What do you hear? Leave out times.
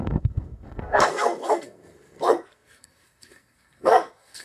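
A dog barking in short separate barks, about four or five of them.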